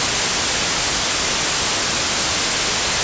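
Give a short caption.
Loud, steady static hiss, strongest in the treble, with no voices or crowd standing out.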